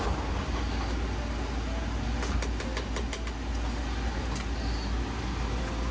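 Steady low rumble of a commercial gas range burner heating a boiling pot, with a few light clicks of a metal ladle knocking against the aluminium pot around the middle.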